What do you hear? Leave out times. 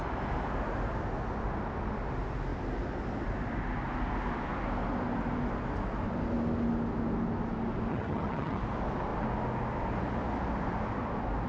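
Traffic on a busy multi-lane city road: a steady rush of tyres and engines from passing vehicles.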